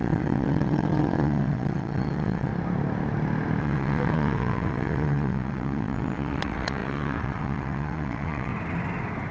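Road traffic of motor scooters and cars driving across a level crossing: a steady drone of small engines with one revving up about half a second in. Two sharp clicks about six and a half seconds in.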